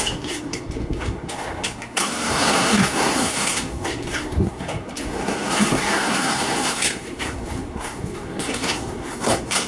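Utility knife slicing through the packing tape and cardboard of a shipping box: a long scratchy cut in the middle, with a few sharp clicks and knocks from the blade and the cardboard flaps.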